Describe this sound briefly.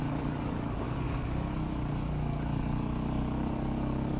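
KTM motorcycle engine running while riding, its pitch rising and falling with the throttle, with brief drops in pitch a few times.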